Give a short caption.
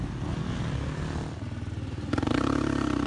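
Dirt bike engine revving hard under load on a steep loose climb, the revs rising and falling with the throttle.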